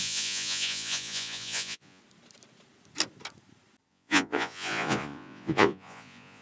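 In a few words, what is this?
water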